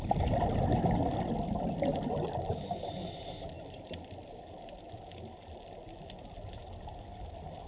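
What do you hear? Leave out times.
Scuba diver's breathing heard underwater through the camera housing.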